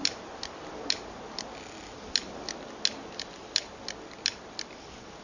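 A lighter being clicked over and over, about a dozen sharp clicks, while trying to light the wood stove's kindling from underneath. The clicks stop about four and a half seconds in; the fire has not caught.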